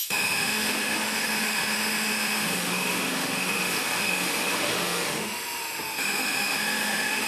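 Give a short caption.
Benchtop drill press running steadily, its bit boring holes into plywood.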